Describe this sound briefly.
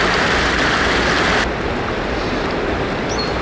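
A few footsteps on a paved path.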